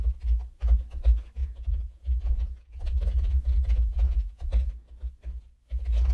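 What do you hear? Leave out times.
Typing on a computer keyboard: uneven runs of keystrokes with dull thuds, broken by short pauses.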